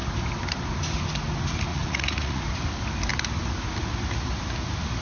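Cat eating dry kibble from a plastic bowl: scattered sharp crunches about once a second, over a steady low rumble.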